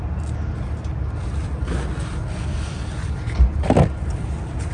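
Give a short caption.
Paper towel rubbing over a stainless steel chimney pipe, over a steady low rumble.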